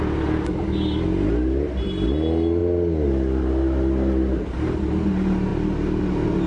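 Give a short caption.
Kawasaki Ninja 1000's inline-four engine heard from the saddle, running at low revs.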